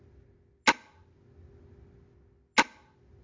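Layered snap-and-snare hit from a soloed drum group, heard twice about two seconds apart, each a sharp crack with a short tail. It plays through a hard-knee compressor with the ratio turned up to about 14:1, and the snap starts to dull out.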